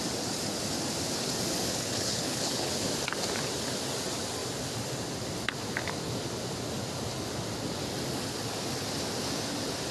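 Fast-flowing river rushing steadily over rocks, with a few brief sharp clicks about three seconds in and again near the middle.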